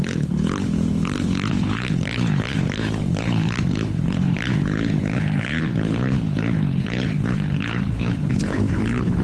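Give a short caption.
Off-road race motorcycle engines.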